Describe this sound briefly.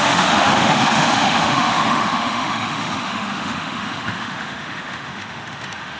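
Boeing-Stearman Model 75 biplane's radial engine running as the plane comes in to land and rolls past.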